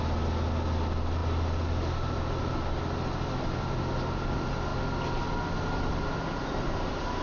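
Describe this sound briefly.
Kanto Railway KiHa 5000 diesel railcar heard from on board while accelerating. A low engine drone runs together with a thin whine that slowly rises in pitch.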